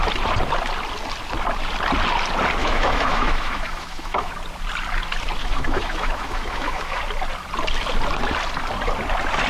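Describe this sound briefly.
Kayak paddle strokes dipping and splashing in lake water.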